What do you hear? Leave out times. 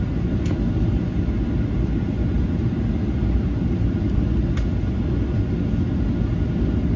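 Steady low rumble inside the cabin of a Boeing 737-900ER, from its engines and airflow, with a faint steady whine above it.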